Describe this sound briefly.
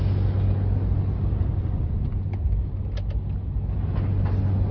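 DAF truck's diesel engine running steadily at low revs while the truck reverses slowly, with a few sharp clicks now and then.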